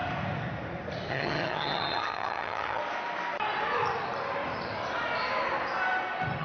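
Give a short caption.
Live sound of a high school basketball game in a gym: the crowd's overlapping voices and shouts, with the basketball bouncing on the hardwood court.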